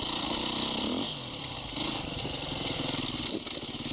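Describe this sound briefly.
Off-road motorcycle engine running while riding, its pitch rising and falling as the throttle opens and closes.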